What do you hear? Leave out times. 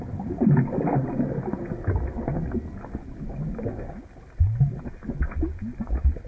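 A dog, an Australian shepherd, blowing bubbles into shallow water with its nose, slowed down: faint, low, irregular burbling and gurgling.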